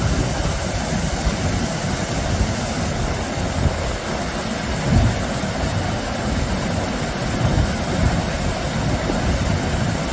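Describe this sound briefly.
Small, low waterfall splashing steadily over boulders into a shallow pool: a continuous rush of falling water with a churning low rumble underneath.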